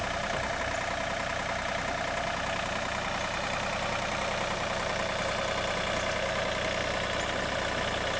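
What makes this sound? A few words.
excavator engine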